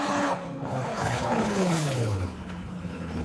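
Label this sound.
car engine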